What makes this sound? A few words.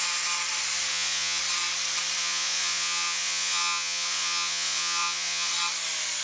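angle grinder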